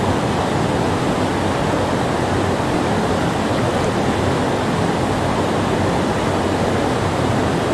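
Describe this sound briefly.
Whitewater rapids rushing over basalt ledges in a creek: a steady, unbroken roar of tumbling water.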